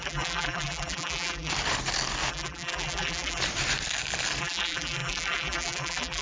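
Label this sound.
paper towel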